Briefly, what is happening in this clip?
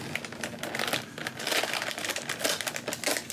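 A cardboard dog treat advent calendar being pried open by hand.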